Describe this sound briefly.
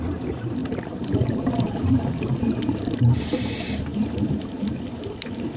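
Underwater scuba-dive ambience.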